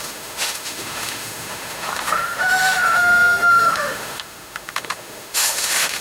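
A rooster crowing once, about two seconds in: a single long held call that falls away at the end. A few sharp clicks and a rustling noise follow.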